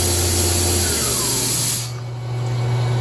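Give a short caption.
Tormach PCNC 1100 mill cutting 7075-T6 aluminium under flood coolant: a steady hum from the spindle and axis motors that steps to a new pitch several times, over a hiss of coolant spray.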